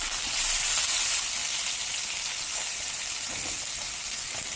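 Chopped onion sizzling steadily in hot mustard oil in a kadhai, freshly added and frying over a low flame.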